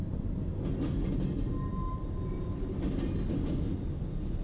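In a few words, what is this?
freight train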